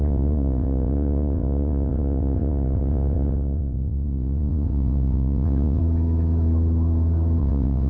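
Cessna 172S's four-cylinder Lycoming engine and propeller running steadily at full takeoff power, heard inside the cabin, with a brief dip in level about four seconds in.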